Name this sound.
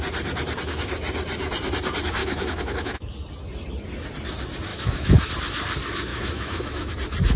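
leather rubbing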